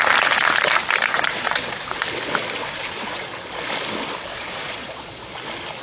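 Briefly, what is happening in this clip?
A crowd applauding.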